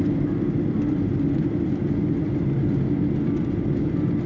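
Steady cabin drone of a Boeing 737 jet airliner in flight: the engines and rushing air make an even low hum with a softer hiss above it.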